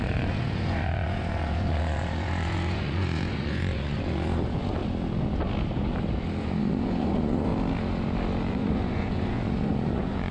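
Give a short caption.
Small off-road engines of ATVs (quads) and a dirt bike running at speed, their pitch shifting as the riders work the throttle.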